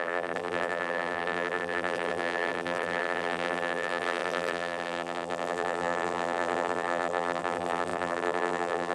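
Lionel O-scale model train running on the layout track: a steady rolling rumble with a constant high whine.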